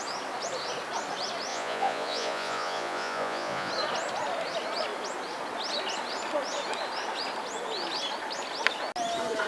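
A flock of small birds chirping busily in the trees, a steady stream of short, high, downward-sliding chirps, over a faint murmur of people's voices. A single sharp click with a brief dropout about eight and a half seconds in.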